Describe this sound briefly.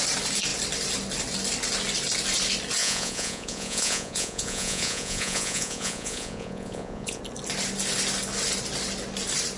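A person biting and chewing an egg roll, with many small irregular mouth clicks and a few soft knocks.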